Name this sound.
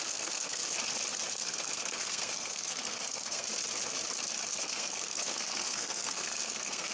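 rain on car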